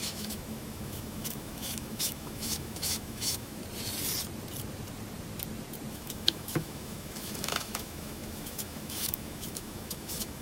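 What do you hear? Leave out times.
Plastic palette knife scraping and smearing thick acrylic paint across a smooth surface in faint, irregular strokes.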